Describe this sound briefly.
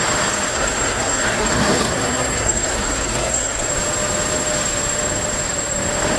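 Electric motors of a 250-size FPV racing quadcopter whining, the pitch wavering up and down with throttle, over heavy wind rush. A thin, steady high whistle runs underneath.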